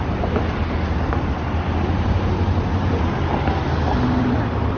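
Street traffic: a steady low rumble of cars running through an intersection.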